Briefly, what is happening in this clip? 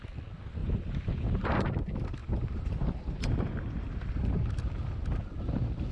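Wind buffeting the microphone of a mountain bike rolling down an enduro trail, with sharp knocks and rattles from the bike over rough ground now and then.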